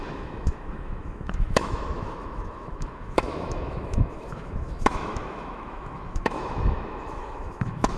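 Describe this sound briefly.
Tennis ball hit back and forth in a baseline rally, with the Wilson Clash V2 racket in play.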